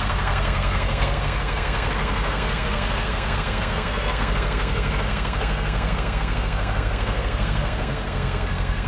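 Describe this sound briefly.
Diesel engine of a heavily loaded Thaco logging truck running under load as it crawls through deep mud.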